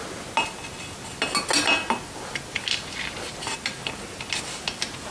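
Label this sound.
hand tools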